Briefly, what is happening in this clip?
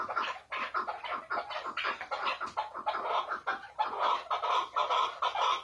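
Caged chukar partridges giving the rapid chattering call (hıngırma).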